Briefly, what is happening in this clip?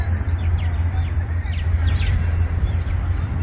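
Birds chirping with many short calls, over a steady low rumble.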